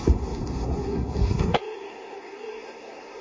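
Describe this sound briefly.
Brush scrubbing wet, soapy plywood: bristles scraping with a few knocks.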